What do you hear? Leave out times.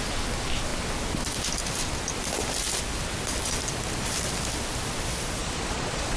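Shrub foliage and mulch rustling.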